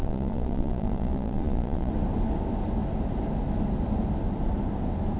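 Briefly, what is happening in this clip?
A car driving: a steady low rumble of engine and road noise that keeps an even level throughout.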